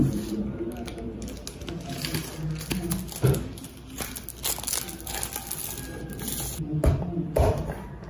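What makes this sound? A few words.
plastic bag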